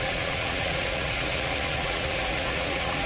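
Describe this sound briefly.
Evinrude 225 H.O. two-stroke V6 outboard running steadily under load while towing, over a constant rush of wake spray and wind.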